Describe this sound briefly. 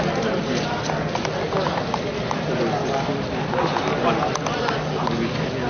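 Plastic 4x4 speed cube being turned fast: a continual run of small, sharp clicks over the chatter of a crowded competition hall.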